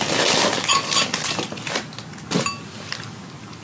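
Rustling and clatter of tableware and packaging being handled, with two short ringing clinks, about a second in and again about two and a half seconds in; the handling stops a little past halfway.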